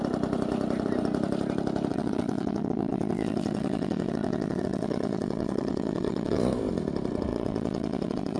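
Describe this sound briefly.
Gasoline engine of a large radio-controlled aerobatic model airplane running at idle on the ground, a fast steady buzz.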